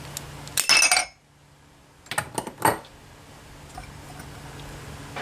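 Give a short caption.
The metal float bowl of a Honda GCV160 carburetor clinking against a ceramic cup as it comes off the carburetor.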